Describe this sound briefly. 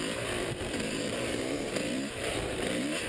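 2005 Yamaha YZ250's two-stroke single-cylinder engine under riding load, its pitch rising and falling over and over as the throttle is opened and closed.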